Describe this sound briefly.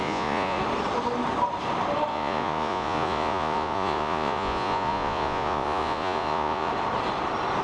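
CrossCountry InterCity 125 high speed train moving through the station: the coaches rumble past on the rails over the steady drone of its Class 43 diesel power cars.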